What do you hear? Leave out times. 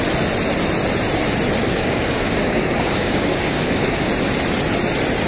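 Steady rush of river water spilling over a low weir and flowing past, one unbroken noise with no pauses.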